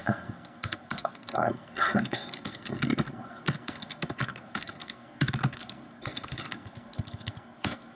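Typing on a computer keyboard: quick, irregular runs of keystroke clicks with short pauses between them.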